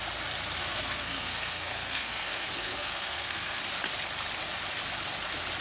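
Small hillside waterfall pouring steadily onto rock and onto a man sitting beneath it, a steady splashing rush of water.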